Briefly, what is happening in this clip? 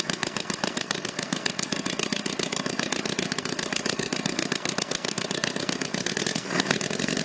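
Homemade twin-cylinder engine made from two Briggs & Stratton single-cylinder engines, running unmuffled with both cylinders firing: a steady, rapid popping exhaust.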